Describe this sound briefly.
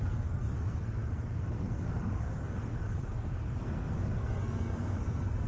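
Pipistrel Sinus motorglider's engine and propeller running steadily in flight, heard from a camera mounted on the wing, with a steady hum and a constant rush of wind noise on the microphone.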